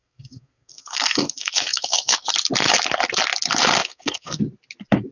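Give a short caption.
Foil wrapper of a baseball card pack crinkling as it is torn open and handled by hand, in two bouts of crackle with a short pause and a few clicks between them.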